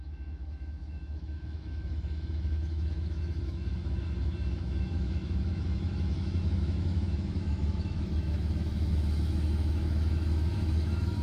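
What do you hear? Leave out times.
Two diesel locomotives at the head of a gravel train rumble closer while approaching.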